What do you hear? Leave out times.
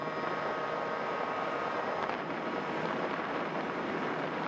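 An FPV Raptor model plane's electric motor and propeller running in flight, a steady whine over the rush of wind across the onboard camera's microphone.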